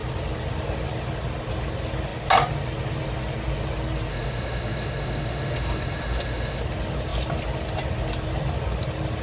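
Condensed cream soup being scraped out of cans into a slow cooker crock with a spatula: faint scraping and squelching, with one sharp knock about two seconds in. A steady low hum runs underneath.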